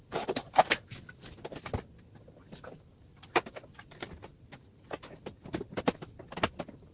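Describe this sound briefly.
Irregular clicks, taps and light knocks of hands and tools working inside the base of a Samsung stand-type air conditioner's indoor unit.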